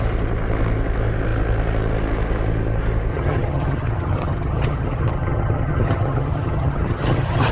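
Helicopter rotor and turbine engine running steadily, a loud continuous drone with a fast rotor pulse.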